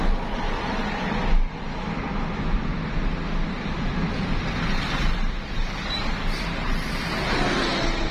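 Steady road and engine noise inside the cabin of a moving car, with a brief knock about one and a half seconds in.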